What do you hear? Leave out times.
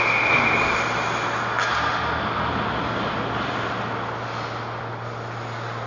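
Ice hockey rink ambience: a steady rushing wash of arena noise over a low hum.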